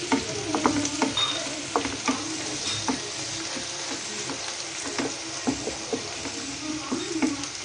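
Chopped onions, green chillies and capsicum frying in oil in a frying pan while a wooden spatula stirs them: a steady sizzle with irregular scrapes and knocks of the spatula against the pan.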